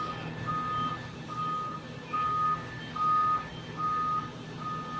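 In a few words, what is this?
excavator alarm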